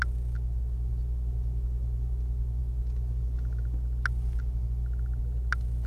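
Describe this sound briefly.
Small screwdriver driving the tiny screws that hold a replacement laptop LCD panel in its lid: about six sharp clicks spread out, some after a brief run of fast ticks, over a steady low hum.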